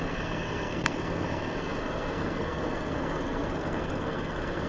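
Harley-Davidson Sportster 1200's air-cooled V-twin engine running steadily while riding, its pitch holding even throughout. A brief sharp click about half a second in.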